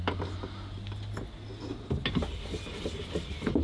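Scattered metallic clicks and knocks of a round steel bar shifting in the pipe jaw of a cast-iron Stewart Handy Worker vise, with the sharpest clank near the end.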